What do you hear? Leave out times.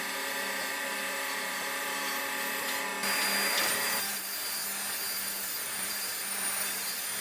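Woodshop power tools and dust collection running steadily.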